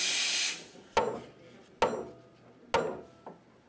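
Espresso machine steam wand hissing briefly as it is purged, cutting off about a second in. Then a stainless steel milk pitcher of freshly steamed milk is knocked on the counter three times, about a second apart, to settle the foam.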